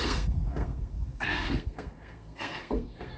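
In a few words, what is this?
breathing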